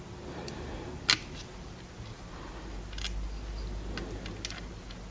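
A screwdriver turning a small screw into the brush holder on the back of an alternator: a few faint metallic clicks, with one sharper click a little over a second in.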